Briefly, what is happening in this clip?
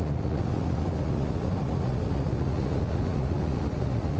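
Cessna Caravan Amphibian's Pratt & Whitney PT6A turboprop engine and propeller droning steadily in flight, heard from inside the cockpit, with a thin high steady whine above the low drone.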